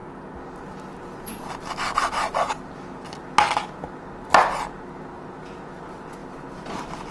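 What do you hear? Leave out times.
Chef's knife slicing cured Chinese sausages on a wooden cutting board: irregular sharp knocks of the blade meeting the board, with a few short scraping sounds in between.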